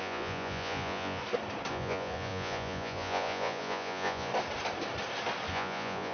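Moving passenger train heard from inside its carriage: a steady running rumble and rattle, with irregular clicks and knocks from the wheels on the track.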